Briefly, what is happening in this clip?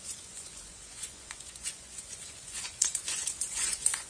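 Slime being squeezed and kneaded in the hands, giving faint, irregular clicks, crackles and little pops.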